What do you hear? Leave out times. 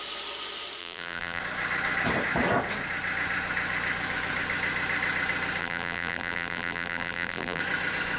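Band sawmill cutting through a teak log, a steady even hiss of the band saw blade in the wood.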